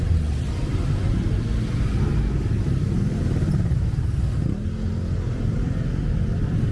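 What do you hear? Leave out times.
Street traffic: car and motorcycle engines running and passing, over a steady low rumble.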